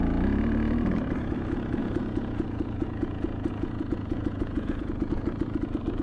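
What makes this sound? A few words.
dirt bike engine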